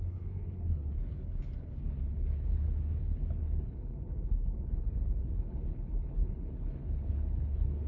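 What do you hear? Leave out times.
Cabin noise inside a 2014 Hyundai Sonata Hybrid driving slowly on wet pavement: a steady low rumble of tyres and drivetrain.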